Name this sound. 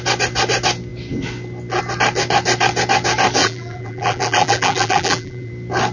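nail file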